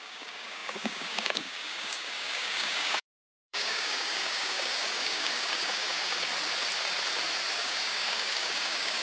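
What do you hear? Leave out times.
Steady heavy rain falling on forest foliage, a dense even hiss.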